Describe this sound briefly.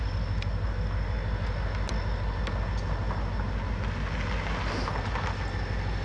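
EMD SD40-2 diesel locomotive with its 16-cylinder two-stroke engine running at low power as it rolls slowly closer, a steady pulsing low rumble.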